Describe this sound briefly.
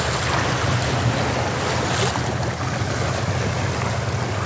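Sea waves washing on the rocky shore with wind, a steady rushing noise over a low, even hum.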